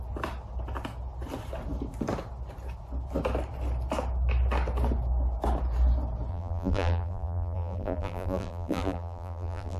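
Scattered light taps and scuffs, about fifteen irregular knocks, as a cat paws and noses at a toy snake lying on a cardboard scratcher, over a steady low hum.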